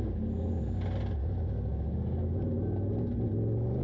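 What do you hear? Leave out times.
Pavement modified race car's crate V8 engine heard from inside the cockpit.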